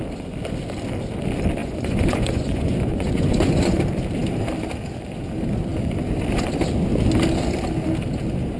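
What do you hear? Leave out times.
Mountain bike rolling fast down a dirt singletrack: the tyres on dirt and wind on the helmet-mounted microphone make a steady rumble, with scattered clicks and rattles from the bike over bumps.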